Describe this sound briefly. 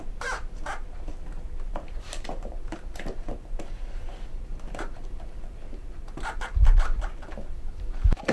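Electric drill spinning a mixing paddle through silicone and hardener in a bucket.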